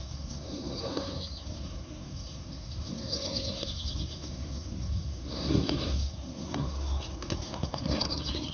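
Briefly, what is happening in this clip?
Flock of sheep and lambs, quiet overall, with faint bleats now and then.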